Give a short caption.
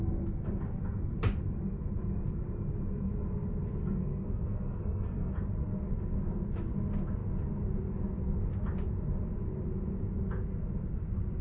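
Stadler RABe 515 'Mutz' electric multiple unit running, heard from inside the driver's cab: a steady rumble of the running gear with an electric motor whine.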